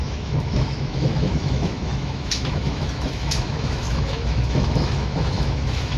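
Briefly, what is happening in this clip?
Passenger train running, heard from inside the carriage: a steady low rumble of wheels on the track.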